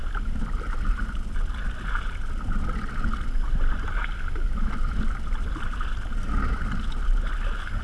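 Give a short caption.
Water lapping and slapping against a plastic kayak hull.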